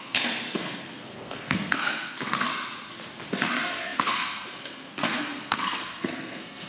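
Pickleball paddles striking a hard plastic pickleball in a rally, a string of sharp hollow hits roughly every half second to a second.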